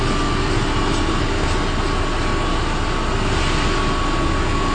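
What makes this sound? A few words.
machine hum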